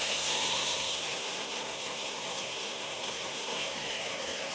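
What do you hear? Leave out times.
Small F1 ground fountain (volcano firework) spraying sparks with a steady hiss.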